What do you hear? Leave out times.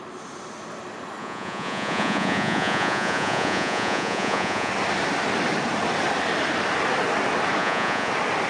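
ICE high-speed train running through the station without stopping.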